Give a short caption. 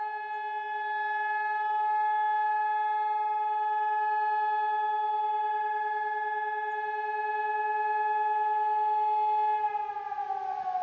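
Outdoor warning siren sounding a fire-brigade alarm.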